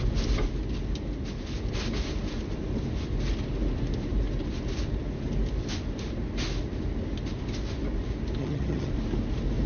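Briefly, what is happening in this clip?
Hurricane winds battering a vehicle and driving heavy rain against its windshield, heard from inside the cab: a constant deep rumble with irregular sharp hits and gusts.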